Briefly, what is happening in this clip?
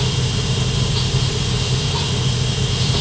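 Dell PowerEdge T710 server running through its power-on start-up, its cooling fans giving a steady whirring hum.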